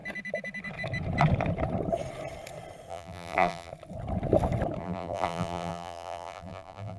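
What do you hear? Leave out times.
A handheld pinpointer metal detector, heard underwater, giving a fast-pulsing high beep while it is swept over the gravel riverbed.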